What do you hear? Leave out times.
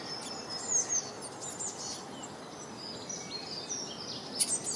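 Small songbirds chirping and singing, with many quick high calls and trills overlapping, over a steady background hiss.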